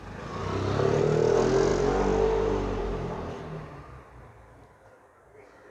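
A road vehicle passing by: it swells up to its loudest about one and a half seconds in, then fades away over the next few seconds, its engine note dropping slightly in pitch as it goes.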